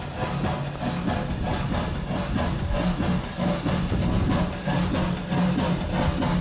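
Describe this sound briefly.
Steam hissing steadily from a Danish F class 0-6-0T tank locomotive, No. 656, as it eases slowly along the platform, with a low steady hum underneath.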